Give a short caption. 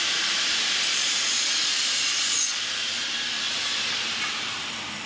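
Electric angle grinder grinding the joint of a galvanized steel electrical-conduit hoop, dressing the metal ready for welding.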